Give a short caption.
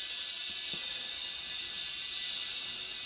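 Compressed air hissing steadily through an air chuck into a small ATV tire whose bead has not yet seated on the rim.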